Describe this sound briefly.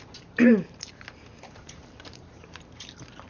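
Cooked shrimp being shelled by hand and eaten close to the microphone: scattered crisp clicks and crunches of shell and chewing.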